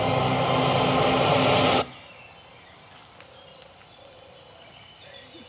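Film soundtrack over the screening's speakers: a loud, steady, droning noise with a low hum that cuts off abruptly about one and a half seconds in, leaving a quiet background with faint crickets.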